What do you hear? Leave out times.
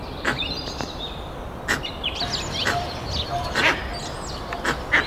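Birds chirping and calling over a natural background hiss.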